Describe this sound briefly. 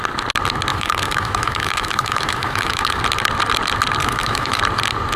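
Heavy rain crackling against the camera on a moving motorcycle in a dense run of sharp drop hits, over a steady rush of wind and road noise.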